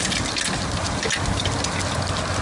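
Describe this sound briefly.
Chalo Sulky FireAnt dog-powered tricycle rolling along a concrete sidewalk: a low rumble with scattered clicks and rattles.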